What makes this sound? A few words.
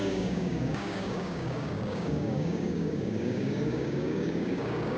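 motorcycle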